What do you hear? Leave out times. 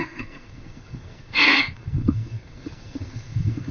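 British Shorthair kittens shifting about on a cushion in a wicker cat bed, with three short breathy bursts of air from a kitten.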